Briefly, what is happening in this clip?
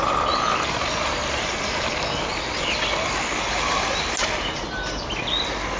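1:10 motor-on-axle RC rock crawler's electric motors running faintly as it crawls through a shallow stream, with water around its wheels.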